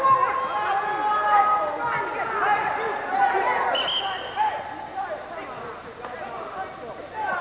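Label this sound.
crowd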